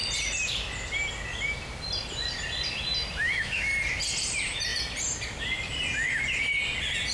Beselich Niedertiefenbach, Ton - spring evening ambience
pond in forest, place revisited on a warm spring evening
(Sony PCM D50, DPA4060)